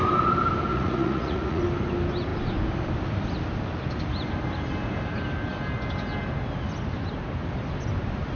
Nathan D Perlman Pl, New York, NY, USA - Stuyvesant Square Park
Calm Thursday morning on Stuyvesant Square Park.
United States, February 2022